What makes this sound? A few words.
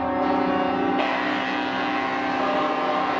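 air horn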